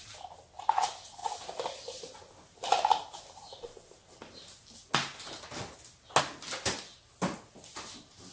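A plastic LOL Surprise capsule and small wrappers being handled at a table: scattered clicks, taps and crinkles, with a cluster of sharper clicks in the second half.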